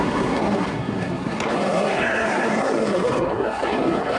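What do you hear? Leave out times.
Skateboard wheels rolling over rough pavement.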